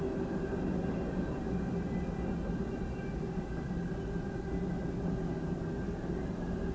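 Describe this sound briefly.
Freight train of tank cars and freight cars rolling through a grade crossing: a steady low rumble with a steady hum, heard from inside a stopped car.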